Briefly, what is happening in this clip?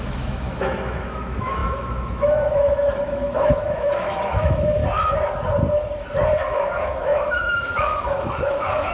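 A chorus of dogs, beagles in the breeding kennels, howling and barking together in long, overlapping held howls.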